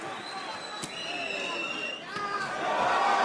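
Arena crowd at a cage fight: many voices and shouts, with one sharp smack about a second in, the noise swelling over the last second.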